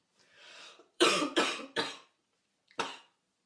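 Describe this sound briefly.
A person coughing in short, hard bursts.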